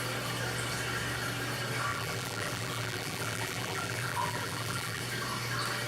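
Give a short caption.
Steady background hiss with a constant low hum and a few faint brief ticks: room tone.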